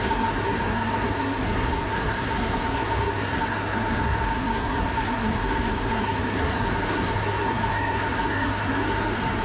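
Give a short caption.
Refrigerant recovery machine running steadily, a constant hum with a steady whining tone, pulling liquid refrigerant from the chiller's receiver into a recovery tank.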